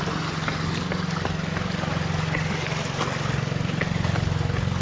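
A steady, low engine drone, with a few faint light ticks over it.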